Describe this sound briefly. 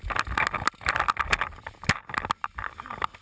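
Quick footsteps crunching and rustling through dry leaf litter, twigs and grass, with wind and handling rumble on the head-mounted camera's microphone.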